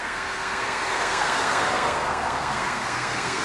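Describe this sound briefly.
Road traffic: a vehicle passing.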